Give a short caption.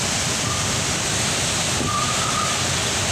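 Cyclone-force wind and heavy rain making a steady, unbroken roar as the storm lashes the trees.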